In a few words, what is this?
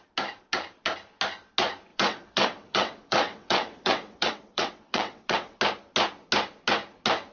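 hammer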